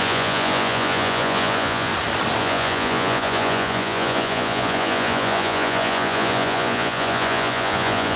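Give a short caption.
Heavy rain pouring down in a steady, loud hiss, with cars driving through flooded street water and their tyres throwing up splashes.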